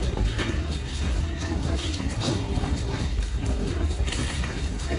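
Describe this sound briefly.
Freight train's tank cars and boxcars rolling through a grade crossing.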